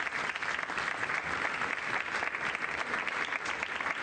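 Audience applauding, a dense patter of many hands clapping at a steady level.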